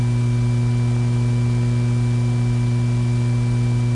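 Steady electrical hum with a strong low tone and a few fainter higher tones above it, the background hum of an old film soundtrack; no gunfire or mechanism sounds.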